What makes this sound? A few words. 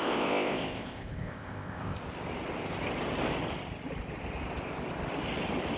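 waves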